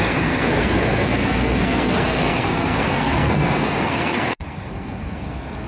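Steady outdoor street background noise with passing traffic. It cuts off abruptly a little over four seconds in to a quieter outdoor background with a few faint ticks.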